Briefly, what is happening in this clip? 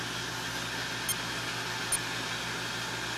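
Gas crossfire burners running with a steady rushing noise while neon glass tubing is heated in their flames for a bend, with a constant low hum underneath.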